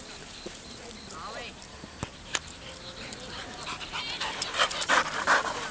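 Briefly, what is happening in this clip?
A young golden retriever panting as it runs during fetch, alongside a person's voice in short bursts.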